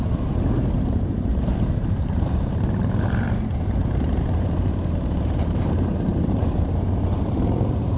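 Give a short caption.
A group of V-twin cruiser motorcycles, mostly Harley-Davidsons, running together at low speed as a convoy moves off. It is a steady low rumble from the rider's own bike and the bikes around it.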